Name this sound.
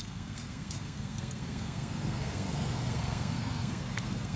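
rumble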